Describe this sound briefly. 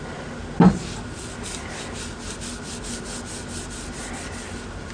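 Microfibre cloth rubbing oil into a wooden hatchet handle in soft, repeated wiping strokes.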